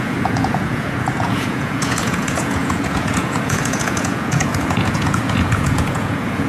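Typing on a slim, low-profile white computer keyboard: quick key clicks, a few scattered at first, then a busy run from about one and a half seconds in, with one sharper keystroke near the middle.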